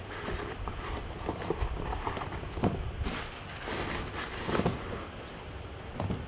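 A Nike KD 6 sneaker being handled by hand: irregular rustling of its upper, with scattered soft knocks and clicks as the tongue and laces are pulled and the shoe is moved on its box.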